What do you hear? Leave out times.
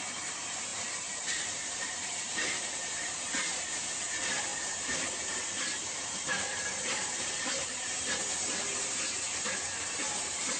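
Steam train passing at close range: a continuous hiss of escaping steam.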